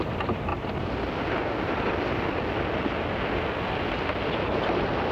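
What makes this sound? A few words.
water splash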